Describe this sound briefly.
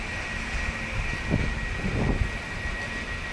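Railway station rumble of a train out of sight.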